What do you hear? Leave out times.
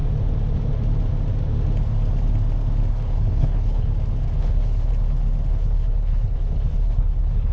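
Piper PA-28's piston engine and propeller running steadily.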